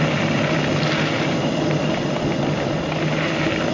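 Steady rolling noise of a bicycle riding along the trail: the tyres running on the surface with a constant low hum, and wind rushing over the camera microphone.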